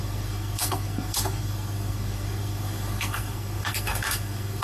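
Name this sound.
keyboard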